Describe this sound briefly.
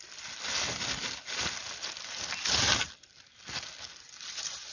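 Black plastic bag rustling and crinkling as raw chicken is handled out of it.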